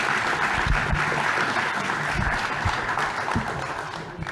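Audience applauding, the clapping fading out near the end.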